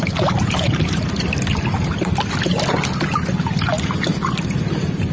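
Seawater splashing and trickling as a fine-mesh hand scoop net is swept through shallow water and lifted out to catch krill shrimp, with scattered small drips and splashes over a steady low rumble.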